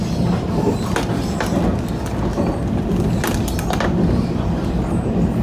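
Train running at speed, heard from inside the carriage: a steady low rumble with several sharp clicks scattered through it.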